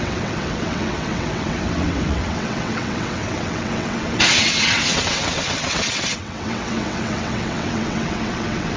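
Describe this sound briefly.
Compressed air hissing from a blow gun on a coiled air hose.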